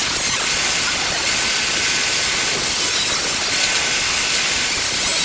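Angle grinder with an abrasive cut-off wheel cutting through steel angle iron, a steady grinding hiss throughout.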